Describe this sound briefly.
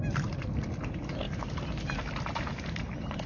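Mute swans and cygnets feeding with their heads in the shallows: a continuous run of small splashes and sloshing water as their bills work the water.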